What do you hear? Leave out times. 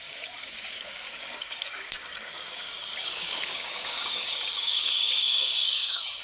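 Scuba diver breathing through a regulator underwater.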